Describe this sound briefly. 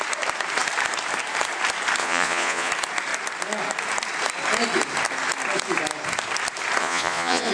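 Audience applause in an auditorium.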